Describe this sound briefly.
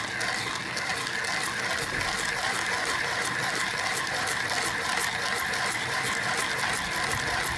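Kinu M47 Classic hand grinder being cranked, its steel burrs crunching light-roast coffee beans at a fine espresso setting, a steady run of dense crackling clicks.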